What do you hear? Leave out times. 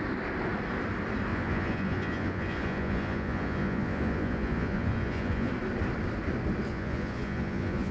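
An intercity express's EMD GT38ACL diesel-electric locomotive passes close.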